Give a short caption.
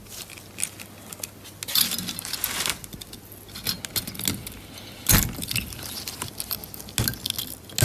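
Metal-on-metal clicks and scraping as the centre circlip is worked into its groove on an ATV clutch hub with a tool.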